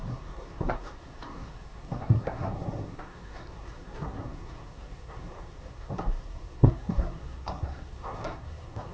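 Scattered knocks and clicks of hands handling tools and parts, the sharpest about 6.5 seconds in, over a low steady hum.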